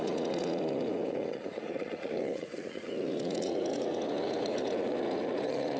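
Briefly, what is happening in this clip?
Electric motor and gearbox of a Vaterra Ascender 1/10-scale RC rock crawler whining under load as it climbs loose dirt. The pitch rises and falls with the throttle, easing off briefly a few times.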